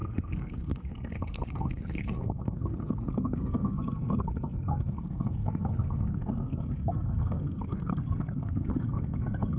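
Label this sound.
water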